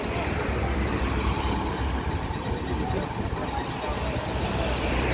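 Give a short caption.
Diesel engine of a Fuso boom truck running steadily to power its crane while it holds a load, with voices over it.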